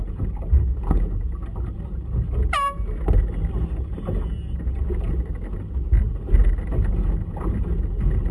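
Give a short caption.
Steady rumble of gusty wind and choppy water on a small open boat, with wind buffeting the microphone.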